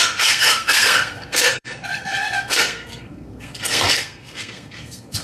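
Caulking gun being pumped, with a series of sharp, sputtering spurts as caulk and trapped air are forced out of the tube, mostly in the first two seconds and once more near three seconds. A short squeal comes a little after two seconds.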